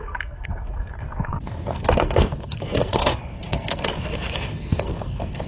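Muffled, dull water noise with the high end cut off for the first second and a half. It then gives way to a series of sharp clicks and knocks against a boat's hull and deck.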